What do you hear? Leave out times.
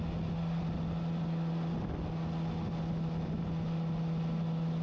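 Mini jet boat's engine running steadily at a cruising speed of about 30 mph.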